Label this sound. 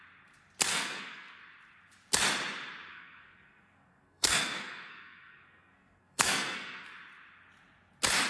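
air rifle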